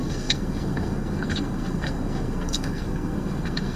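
A person chewing a mouthful of food: soft wet mouth sounds and scattered small crunches and clicks, over a steady low hum.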